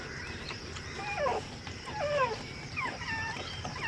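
Newborn Rottweiler–Indian pariah cross puppies crying: about five short, high squeaky cries, each sliding down in pitch.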